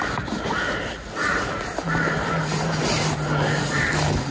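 Crows cawing repeatedly, with short calls coming about once a second. A low steady hum joins a little over one and a half seconds in.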